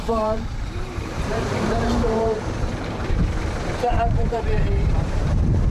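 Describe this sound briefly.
Several men talking indistinctly in short bursts over a steady low rumble.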